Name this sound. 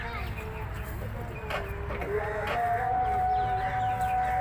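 birds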